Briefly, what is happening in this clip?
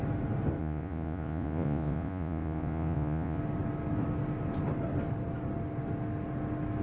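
JR 117 series electric train heard from inside the car while running at speed: the loud, steady whine of its MT54 traction motors over the rumble of wheels on rail, with a few scattered clicks.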